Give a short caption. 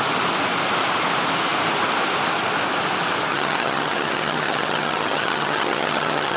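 Stream water flowing.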